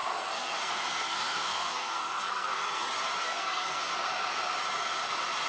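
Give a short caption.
Handheld hair dryer blowing steadily.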